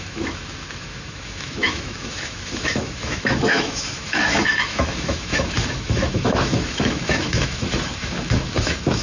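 Wooden spatula scraping and tossing fried rice around a wok: irregular scrapes and knocks against the pan over a light sizzle of frying.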